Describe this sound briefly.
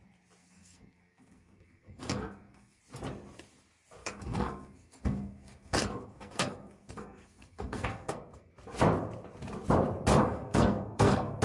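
Black steel stovepipe and its crimped adjustable elbow being worked together and against a sheet-metal wall shield: repeated metallic clanks and knocks with a short ring, in irregular clusters.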